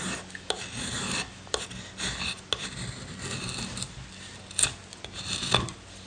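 Benchmade Griptilian folding knife shaving a cedar paddle shaft: a run of uneven scraping strokes as the blade peels off curls of wood, broken by a few sharp clicks.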